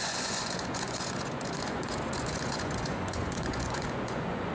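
Plastic airsoft BBs poured from the hand into the feed opening of an airsoft M4 high-capacity magazine. It is a dense rattle of small clicks, thickest in the first second, thinning to scattered clicks after that.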